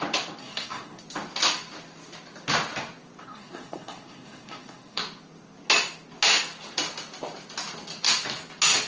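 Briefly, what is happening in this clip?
Plastic screen bezel of a Toshiba Satellite Pro C650 laptop being prised off by hand, its retaining clips snapping loose in a long run of sharp, irregular clicks and cracks that come in clusters.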